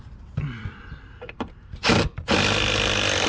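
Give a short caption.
Cordless power driver sinking an 8-inch TimberLok screw up into old porch framing.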